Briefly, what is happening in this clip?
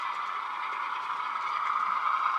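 Sound-fitted model Class 35 Hymek diesel locomotive's DCC decoder playing its diesel engine sound through the model's small bass-enhanced speaker. It grows steadily louder as the model approaches.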